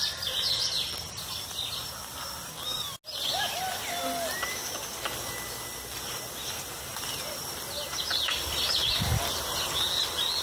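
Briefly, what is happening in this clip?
Several small birds chirping and calling.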